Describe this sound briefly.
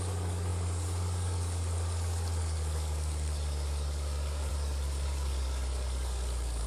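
Diesel engine of a forestry tractor working steadily as it drives uphill dragging a load of logs, growing louder as it approaches.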